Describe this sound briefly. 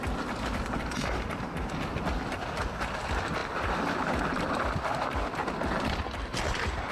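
Mountain bike ridden over a rough trail: tyres rolling and the bike rattling, with a dense run of clicks and knocks.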